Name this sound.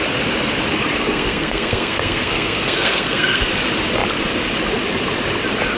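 creek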